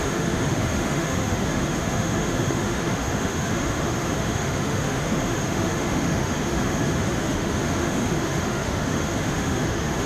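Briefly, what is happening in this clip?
Electric motor and propeller of an FPV Raptor model plane, heard from a camera on board, running steadily in flight with rushing air noise. Its high whine dips and rises a little in pitch as the throttle changes.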